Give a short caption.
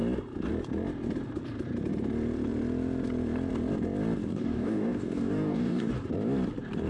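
Dirt bike engine working up a rocky trail, its revs rising and falling over and over as the throttle is blipped and rolled on and off.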